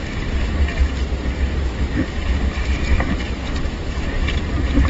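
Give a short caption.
Steady low wind rumble on the action camera's microphone, with faint rustling and brushing of leaves and stems as the wearer pushes through dense undergrowth.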